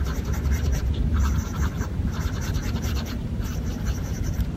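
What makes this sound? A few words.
fountain pen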